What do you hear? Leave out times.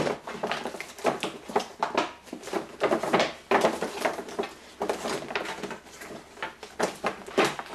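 Cardboard and plastic toy packaging being opened and handled: irregular rustling, scraping and knocking.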